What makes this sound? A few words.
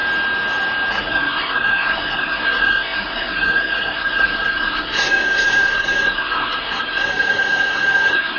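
electrical hum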